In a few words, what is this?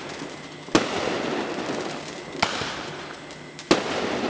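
fireworks cake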